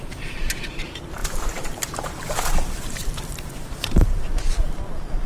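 Angler bringing a hooked fish to the boat: scattered clicks and a short rush of water-like noise, then a single sharp knock a little over three and a half seconds in, as the landing net is taken up.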